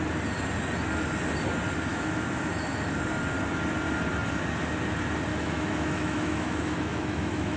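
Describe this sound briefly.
Large diesel hydraulic front-shovel excavator (BEML BE1000-1) running steadily under load as it dumps, digs and swings.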